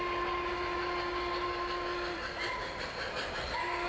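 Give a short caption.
O-scale model train's onboard sound system blowing its whistle.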